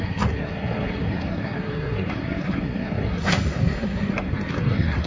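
Boat motor running with a steady low hum over rumbling noise, with a few light knocks. The hum drops away about four and a half seconds in.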